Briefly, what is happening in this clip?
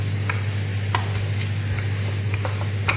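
Scattered light knocks and clicks, a few with a short ring, from a wooden rolling pin and gloved hands working bread dough on a wooden cutting board, over a steady low hum.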